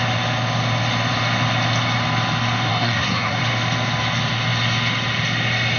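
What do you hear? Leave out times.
John Deere 2058 combine harvester running while cutting wheat, a steady low mechanical hum of engine and threshing gear.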